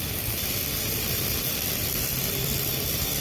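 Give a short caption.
RMD (Miller's regulated short-circuit MIG) welding arc on 316L stainless steel pipe, running without a break as a steady hiss.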